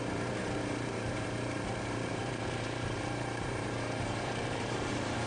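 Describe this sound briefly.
Electric vacuum pump running steadily with an even motor hum, drawing the air out of a bell jar.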